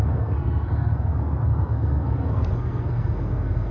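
Steady road noise heard from inside a moving car's cabin: a low rumble of engine and tyres, with a light hiss from tyres on a wet road.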